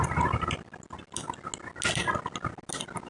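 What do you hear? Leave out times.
A bird pecking at a feeder: irregular small clicks and taps of beak on seed and feeder.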